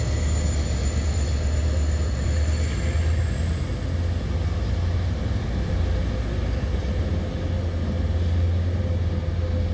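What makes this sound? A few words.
diesel locomotive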